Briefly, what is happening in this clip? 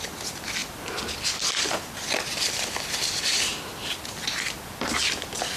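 Cardstock cards and paper envelopes handled on a tabletop: a scatter of light taps and short rustles and slides as cards are slipped into envelopes and set down.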